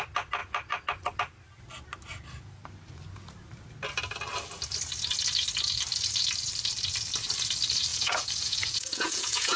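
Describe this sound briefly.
Chopped garlic and lemongrass frying in hot oil in an aluminium pot, sizzling, with a metal ladle stirring and clicking against the pot. A rapid run of sharp clicks comes first.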